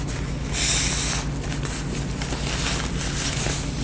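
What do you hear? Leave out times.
Paper napkin rustling in several soft spells as hands are wiped and the mouth is dabbed, over a steady low hum.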